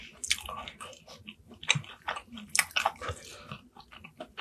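A person chewing a mouthful of buffalo chicken mac and cheese with the mouth closed: faint, irregular wet clicks and smacks.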